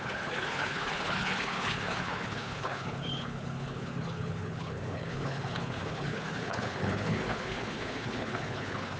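Steady low hum of a running vehicle engine, with outdoor background noise.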